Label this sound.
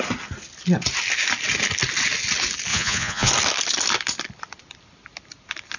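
plastic bag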